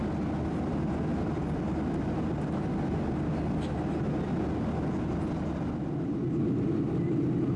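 Steady cabin noise inside a Boeing 737-800 airliner in flight: the low roar of its CFM56 engines and the airflow over the fuselage. It gets a little louder about six seconds in.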